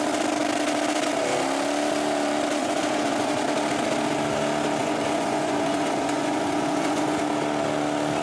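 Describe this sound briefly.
Twin-engine Ford diesel mud truck running at full throttle through the mud.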